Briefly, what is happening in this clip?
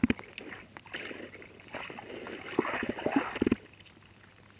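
Underwater sound through a camera housing: muffled water movement with occasional knocks.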